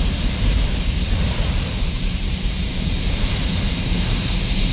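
Freight train of autorack cars rolling past at close range: a steady rumble and hiss of wheels on the rails.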